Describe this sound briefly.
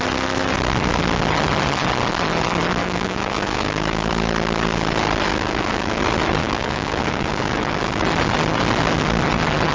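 1984 XD Group C Ford Falcon's V8 running hard in a race, its pitch climbing and falling repeatedly with gear changes and throttle. It is heard from the front bumper under a loud, constant rush of wind noise.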